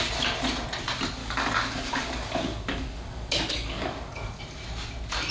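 Irregular clinks, taps and rustling of mixing cups, paint tins and a stir stick being handled on a workbench while basecoat is made ready for the spray gun, with one sharper click about three and a half seconds in.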